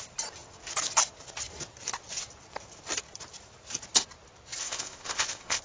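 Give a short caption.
Blue masking tape being pulled off the roll in short strips, torn off and pressed onto foam board: a run of quick crackling rips with short pauses between them.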